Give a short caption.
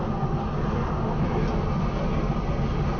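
BN GTL8 articulated tram running along its line: a steady running noise of wheels on rails and the drive, with a few faint clicks.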